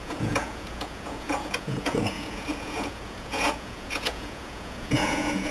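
Light metallic clicks and taps as a locking nut is turned by hand on the back end of a South Bend 9A lathe spindle. A short scraping rub comes about five seconds in.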